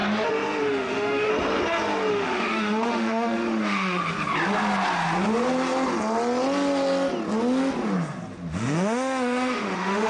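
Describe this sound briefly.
Rally car engines driven hard, the note climbing and dropping again and again through gear changes and lifts, with skidding tyres.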